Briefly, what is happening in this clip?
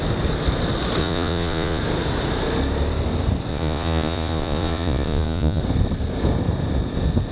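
A motorcycle running at speed, with a steady rush of wind and road noise.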